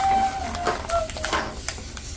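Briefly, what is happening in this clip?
Small cardboard toy boxes being torn open and handled: scattered tearing and rustling noises.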